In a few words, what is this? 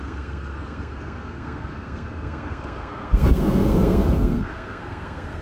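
balloon burner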